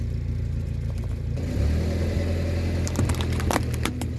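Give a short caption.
Car engine running and revving gently as the car creeps forward and back, its pitch rising and falling.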